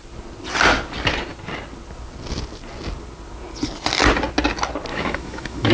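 Glued 0.080-inch styrene sheet mold-box panels being cracked and pulled off a cured urethane rubber mold: scattered sharp plastic snaps and clicks, the loudest about four seconds in.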